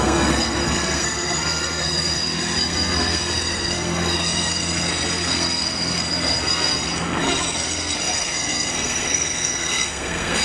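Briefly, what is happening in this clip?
Wheel flange squeal from a Class 43 HST train rounding tightly curved track at low speed: several high, steady squealing tones held over a low diesel rumble.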